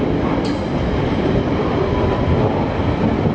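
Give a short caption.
Long freight train of container wagons loaded with waste containers rolling steadily past, wheels rumbling and clattering over the rail joints with a few sharp clicks.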